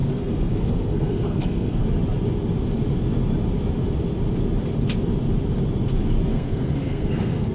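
Cabin noise of an Airbus A330-343E taxiing: a steady low rumble from the Rolls-Royce Trent 700 engines at idle and the wheels rolling, with a few faint clicks.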